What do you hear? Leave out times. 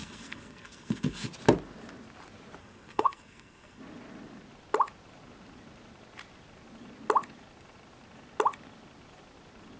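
Samsung Galaxy S4 mini touchscreen tap sounds.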